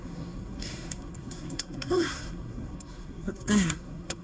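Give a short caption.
Steady low car-cabin hum with a few breathy exhalations and two short falling sighs from a woman struggling to breathe during an asthma attack.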